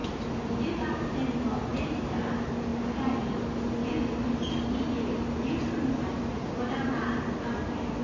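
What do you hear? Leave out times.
A stationary 700-series Rail Star shinkansen humming steadily at a station platform, its onboard equipment holding one constant low tone over a bed of platform noise.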